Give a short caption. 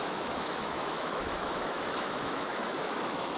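Shallow, fast river rushing over a rocky riffle, a steady wash of water.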